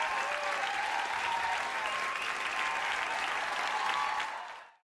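Audience applauding and cheering, with a few voices whooping through the clapping. It fades out quickly near the end.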